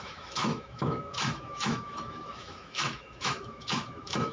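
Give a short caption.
Cleaver chopping a green chili into thin slices on a wooden chopping board.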